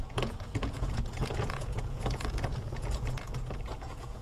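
Electric mobility scooter driving over a grass lawn: a steady low motor drone with irregular rattling clicks as it jolts over the uneven ground.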